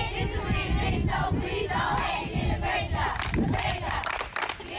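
A crowd of schoolchildren shouting and cheering together, with a run of sharp claps in the second half.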